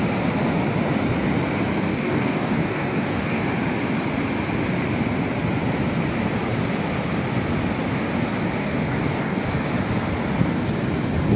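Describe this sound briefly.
Ocean surf breaking and washing over the sand, a steady, even rush of water.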